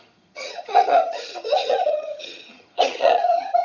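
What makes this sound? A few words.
child laughter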